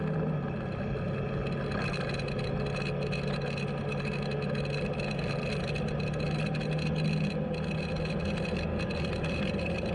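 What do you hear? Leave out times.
Motor vehicle engine running while driving along a road, heard from up close with road noise.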